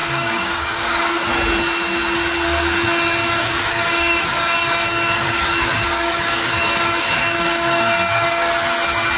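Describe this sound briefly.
Onefinity CNC router's spindle running steadily as a single-flute upcut spiral bit cuts 3/8-inch cast acrylic, a constant whine over cutting hiss.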